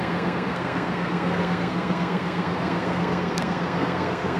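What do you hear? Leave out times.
Electric train running steadily: a continuous rush of running noise.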